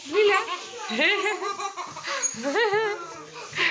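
A young child imitating a puppy with a few pitched yelping calls whose pitch swoops up and down.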